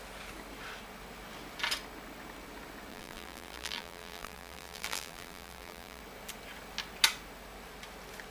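Scattered sharp clicks and light knocks as hands handle an audio cable plug and a small media player by a portable speaker, over a faint steady hiss. The sharpest click comes near the end.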